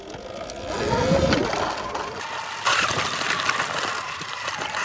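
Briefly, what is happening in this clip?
Segway X260 electric dirt bike's motor whining, its pitch rising and falling as the bike speeds up and slows, over wind and tyre noise.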